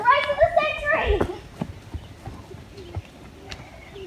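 A young child's high-pitched voice calling out in the first second and a half, then faint footsteps crunching on a gravel trail.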